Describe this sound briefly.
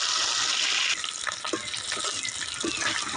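Pieces of snakehead (shol) fish sizzling loudly as they fry in hot oil in an aluminium kadai.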